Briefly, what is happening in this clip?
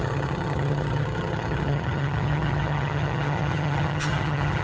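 Off-road trial truck diesel engines. First a loud engine working hard up a slope.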